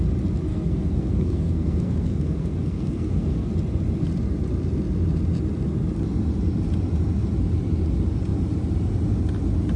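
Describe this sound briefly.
Steady low rumble of airliner cabin noise, engines and airflow heard from a window seat as the plane comes in to land.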